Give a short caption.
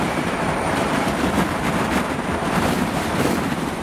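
InterCity 125 (HST) passenger train running along the main line, heard from the carriage window: a steady rumble of wheels on the rails.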